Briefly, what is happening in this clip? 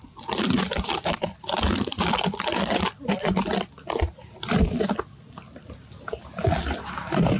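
A long-tailed macaque biting and chewing a crunchy green fruit.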